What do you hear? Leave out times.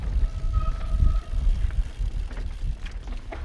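Mountain bike riding fast down a dirt trail, heard from a helmet-mounted camera: heavy wind buffeting on the microphone over tyre noise and the bike rattling over bumps.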